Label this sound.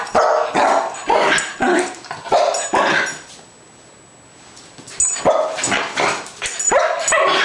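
dog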